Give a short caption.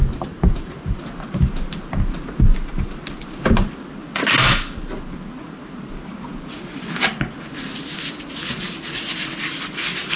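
Light scattered taps and knocks from stamping: a clear stamp being inked with black archival ink and pressed onto card in a MISTI stamp-positioning tool.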